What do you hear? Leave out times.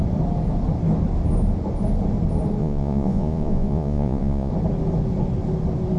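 Running noise heard inside an MTR East Rail Line R-train electric train moving at speed: a steady low rumble.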